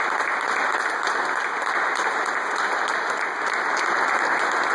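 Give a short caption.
Audience applauding: it starts suddenly after a silence.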